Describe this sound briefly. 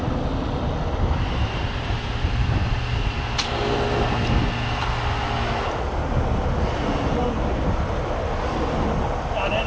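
Diesel engine of a heavy rotator tow truck running steadily while its boom is worked.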